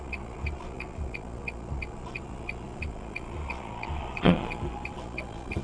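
Collision between two cars a short way ahead: a single sharp crash about four and a half seconds in as a red crossover strikes the front side of a turning SUV. Under it, the dashcam car's idling engine rumbles steadily and its turn-signal indicator ticks about three times a second.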